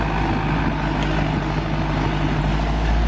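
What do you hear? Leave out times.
Belarus MTZ 552 tractor's four-cylinder diesel engine running as the tractor drives past.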